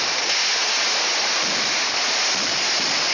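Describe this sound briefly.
Kerala temple-festival fireworks (vedikettu) going off in a dense barrage. The crackers and shells burst so close together that they merge into one continuous loud din, with no pause.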